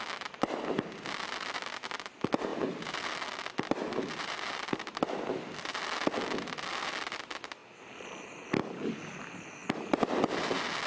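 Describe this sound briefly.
A 20-shot consumer firework cake firing.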